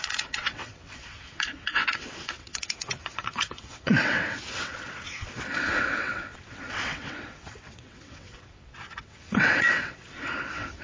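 Ratchet wrench clicking in three quick bursts on the oil drain plug under the engine's oil pan, followed by softer rustling and handling noises.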